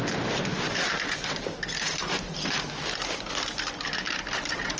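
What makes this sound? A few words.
mountain lion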